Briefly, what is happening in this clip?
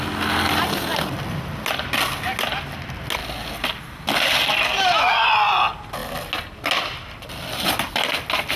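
Skateboards on asphalt: wheels rolling and many sharp pops and clacks of the boards snapping, landing and clattering on the pavement as flat-ground tricks are tried.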